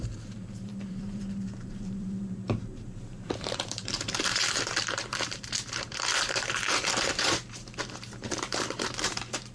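Foil wrapper of a trading card pack crinkling and tearing as gloved hands rip it open, from about three and a half seconds in until nearly seven and a half seconds in, after a couple of light taps.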